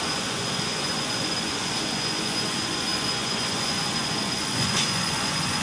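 Steady rushing fan noise from a CO2 laser marking machine and its fume extraction while the laser cuts paper, with a thin high whine held throughout and one faint click about five seconds in.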